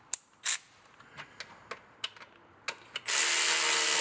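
A few light clicks of a bolt and tool being handled, then a power driver spinning a throttle body bolt into the plastic intake manifold threads for about a second at a steady pitch, stopping short.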